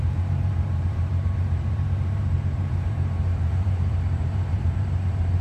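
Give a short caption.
A ferry's engines running underway: a steady, loud low drone with a faint hum of higher tones above it.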